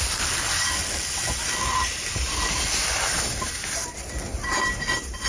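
A metal utensil scraping scrambled eggs out of a frying pan onto a paper plate, with one sharp clink against the pan near four and a half seconds in, over a steady hiss.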